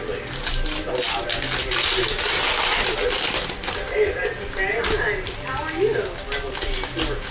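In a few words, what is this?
card pack wrapper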